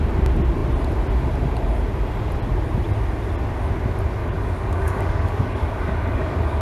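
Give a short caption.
Boeing 777-200ER's Rolls-Royce Trent 892 turbofans running at low thrust as the jet taxis and turns onto the runway, a steady rumble with wind on the microphone.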